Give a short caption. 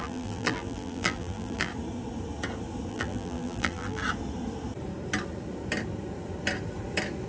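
A hand tool beats a lump of hot cooked sugar candy against a large flat iron pan.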